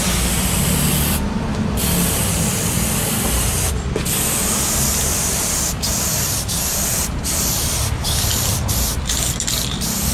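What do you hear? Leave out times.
Aerosol spray paint can hissing as silver paint is sprayed onto a wall, in long passes broken by short pauses, with a steady low rumble underneath.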